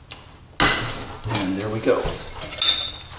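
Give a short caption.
Metal clinks and scrapes of a long screwdriver against the rusty steel burner frame and fount of an old Coleman lantern as it is levered and turned.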